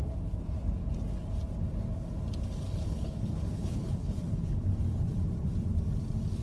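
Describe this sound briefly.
Car cabin noise while driving.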